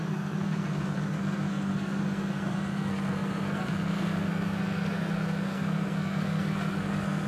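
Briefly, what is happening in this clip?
A large farm tractor's diesel engine runs steadily under load while it pulls a land-levelling scraper through the soil.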